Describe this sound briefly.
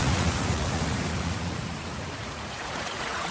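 Ocean surf.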